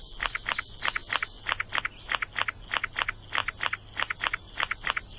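Night insects chirping in a quick regular rhythm, about four short chirps a second, over a low steady hum. Near the end, a brief loud burst of noise, then the sound cuts off abruptly.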